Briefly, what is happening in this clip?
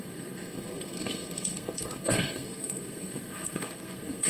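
Small sounds of drinking from a tumbler and handling it at the table: a few scattered soft clicks and mouth noises over a quiet background.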